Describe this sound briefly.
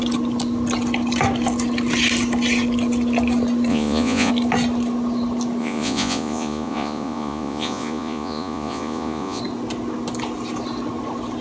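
A Basenji–Pharaoh Hound mix licking and nosing a stainless steel food bowl.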